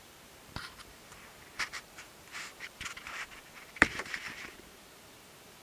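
Handling noise of a small camera being picked up and set down close to the microphone: a scattering of scrapes, rustles and clicks, with one sharp knock about four seconds in.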